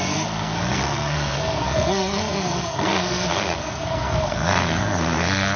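Several motocross bike engines revving on the track at once, their pitch rising and falling again and again with the throttle and gear changes.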